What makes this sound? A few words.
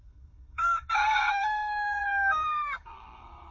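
rooster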